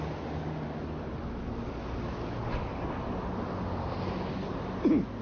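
Surf washing and breaking over shoreline rocks, with wind buffeting the microphone. A brief louder sound about five seconds in.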